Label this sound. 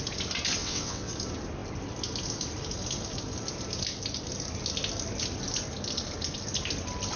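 water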